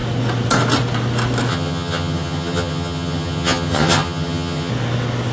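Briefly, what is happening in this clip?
Light clicks and taps of tools and parts handled on a workbench during soldering.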